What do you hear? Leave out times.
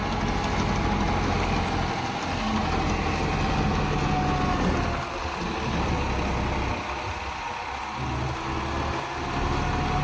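A New Holland 3630 three-cylinder diesel tractor runs steadily under load while driving a PTO straw reaper through wheat stubble. The reaper adds a whining tone above the engine.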